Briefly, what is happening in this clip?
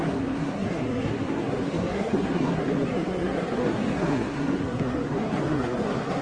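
A field of 360 sprint cars racing, several V8 engines running hard together, their pitches rising and falling as the cars pass and throttle through the turns.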